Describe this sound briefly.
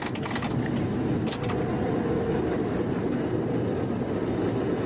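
Interurban tram railcar running along the track, heard from the driver's cab: a steady rumble of the running gear.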